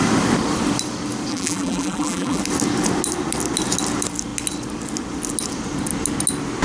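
Tiny metal spoon clicking and scraping against a small ceramic bowl while stirring a soft mix of chopped egg and mayonnaise, with irregular light clinks that come faster toward the end.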